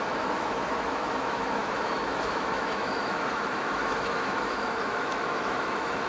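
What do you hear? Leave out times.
Steady road and engine noise heard inside a moving car.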